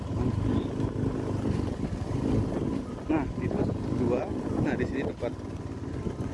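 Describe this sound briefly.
Motorcycle engine running steadily while riding at low speed.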